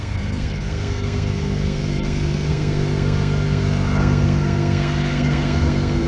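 A steady engine drone holding one pitch, slowly growing louder.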